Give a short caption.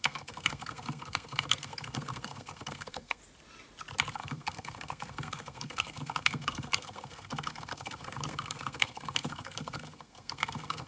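Typing on an Mstone Groove T87A tenkeyless mechanical keyboard fitted with tuned Gateron silent brown switches. Keys are pressed in a fast, steady stream of soft clicks, with a few brief pauses.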